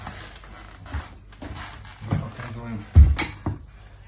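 A 7.5 kg grip-training implement, a bar on a weighted base, set down on a floor with one heavy thump and a short clatter about three seconds in.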